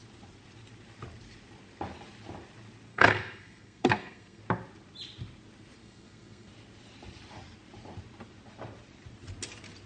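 Dishes and kitchenware handled while washing up: a string of knocks and clatters, the loudest about three seconds in, with lighter taps and a sharp click near the end.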